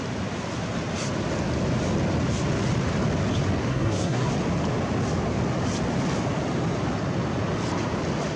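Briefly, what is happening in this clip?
Ocean surf washing steadily over a shallow sandy beach, with a few faint sharp ticks scattered through it.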